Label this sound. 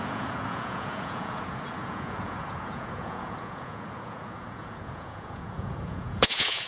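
gunshot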